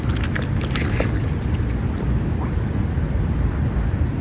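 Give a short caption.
Mute swans feeding at the water's surface, their bills dabbling and dripping, giving many scattered short wet clicks and splashes over a steady low rumble.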